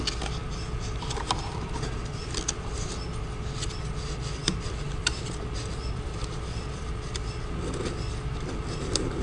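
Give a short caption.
Soft rustling and scattered small ticks of watercolor-paper strips being handled and slid over and under each other as they are woven together, over a steady faint hum.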